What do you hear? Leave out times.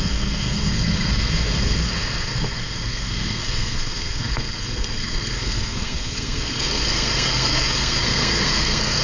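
Honda ATV's engine running as the quad rides over rough sandy dirt.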